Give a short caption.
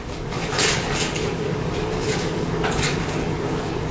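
Hand tools and wires being handled on the sheet-metal housing of a fluorescent light fixture.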